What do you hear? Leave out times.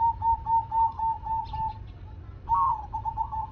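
Zebra dove (perkutut) calling in three phrases of rapid, repeated cooing notes.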